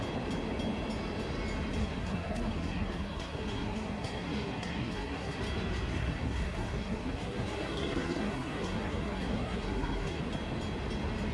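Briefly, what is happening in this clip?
Freight train of tank cars passing over a road crossing, a steady rumble with wheel noise, while the crossing's Western-Cullen-Hayes mechanical bell keeps ringing in evenly spaced strokes.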